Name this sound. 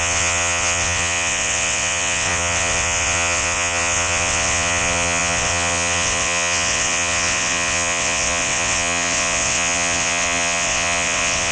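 tractor engine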